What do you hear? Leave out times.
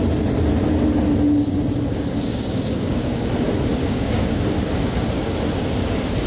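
Thai passenger train pulling into the station and braking.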